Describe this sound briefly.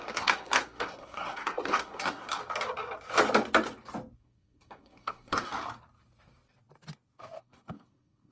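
Cardboard product box and plastic packaging being opened and handled.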